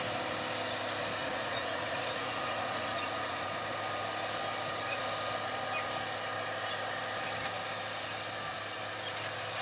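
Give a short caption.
John Deere diesel tractor engines running steadily under load, pulling corn planters.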